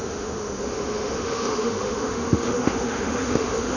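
Honeybees humming steadily over an opened hive full of brood frames, with a couple of faint clicks a little past halfway.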